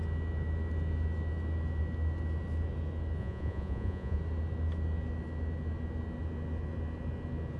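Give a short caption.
Jet airliner in flight heard inside the passenger cabin.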